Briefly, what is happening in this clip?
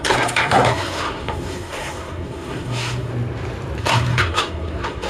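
Sharp metal clicks and clatter of parts being handled and fitted by hand on an industrial buttonhole sewing machine head, coming in a few clusters.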